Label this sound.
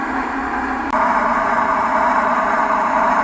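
model train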